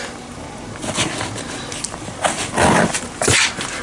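Leather lace being pulled through the lace holes of a catcher's mitt: a few short rubbing, zipping strokes in the second half.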